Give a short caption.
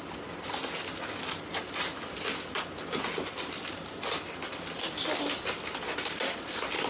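Scissors snipping and scraping through thick packing tape on a small cardboard box.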